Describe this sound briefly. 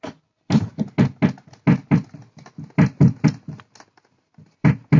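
Cardboard-box seismograph model being shaken on a table: a run of irregular, rapid knocks and rattles from the box.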